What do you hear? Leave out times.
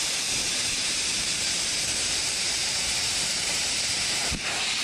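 CUT50 plasma cutter torch cutting 18-gauge steel sheet: a steady hiss of the arc and its compressed air, with a few short breaks and clicks along the way.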